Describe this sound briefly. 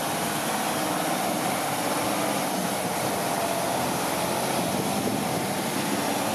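Sterling L9500 tri-axle flatbed truck's diesel engine running as it drives.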